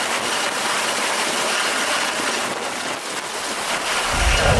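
Steady rushing wind noise of a hovering helicopter's rotor downwash buffeting the microphone, with a deep rumble coming in about four seconds in.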